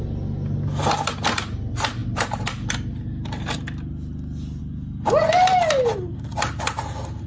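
A plastic toy train turntable being turned by hand, giving clusters of sharp plastic clicks as it rotates. About halfway through, a voice gives one drawn-out rising-then-falling exclamation.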